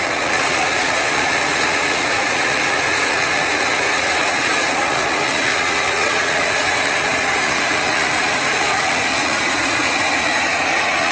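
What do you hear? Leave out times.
Hose-fed gas torch burner running with a steady rushing noise, its flame jet blowing hot air into the mouth of a large unmanned hot-air balloon to inflate it.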